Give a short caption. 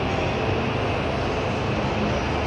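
Steady, loud mixed background din with no distinct event.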